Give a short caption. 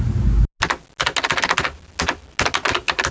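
Typing on a white Apple Magic Keyboard for iPad.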